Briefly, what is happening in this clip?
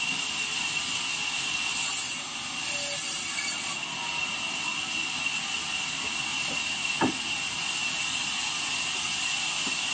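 Large band saw running steadily with a high, even whine, its blade cutting through wood blocks fed by hand.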